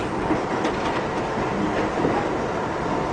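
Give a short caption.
New York City Subway #7 train running along its track, heard from inside the car: a steady rumble of wheels on rails, broken by scattered clicks over rail joints.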